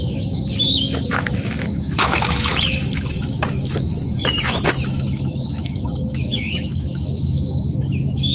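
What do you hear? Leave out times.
Small birds chirping in short, repeated calls over a steady low hum, with a few sharp knocks and rustles.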